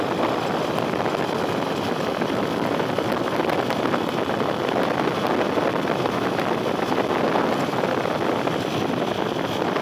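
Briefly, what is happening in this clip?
Motorcycle ridden at road speed.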